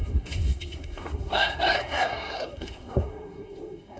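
A rooster crowing once, one call of a little over a second that rises and falls, with a single sharp knock about three seconds in.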